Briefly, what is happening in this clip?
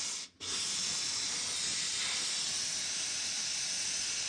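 Handheld steam cleaner blasting a steady hiss of steam onto a refrigerator's evaporator coil to defrost it.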